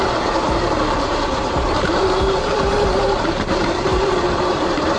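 Sur-Ron X electric dirt bike ridden along a dirt trail: the electric motor's whine wavers slightly with the throttle over wind and tyre rush, with scattered knocks from the rough ground. The battery is down to about 12%.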